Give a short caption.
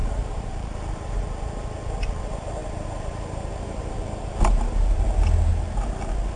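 Underwater sound picked up by a camera as it moves through the water: a steady low rumble with a few faint clicks.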